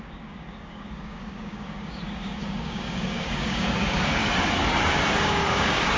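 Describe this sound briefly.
Electric multiple-unit passenger train approaching and passing close by on a main line.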